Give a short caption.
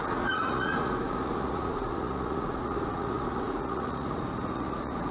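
A pair of ET22 electric freight locomotives running light past the platform.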